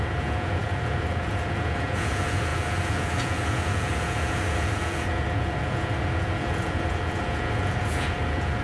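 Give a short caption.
Cab noise of an electric train running along the track.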